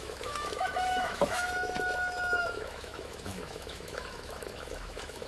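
A rooster crowing, one drawn-out crow about half a second in that holds a steady pitch for roughly two seconds.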